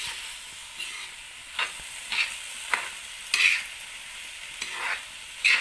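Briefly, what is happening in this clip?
Greens and soaked chana dal sizzling in a hot oiled pan while a spatula stirs them, with a series of short scraping strokes against the pan over a steady frying hiss.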